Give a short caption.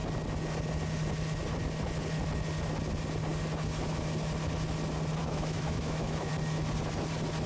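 Honda four-stroke outboard motor running steadily at full speed: an even engine drone under the rush of the boat's wake and wind.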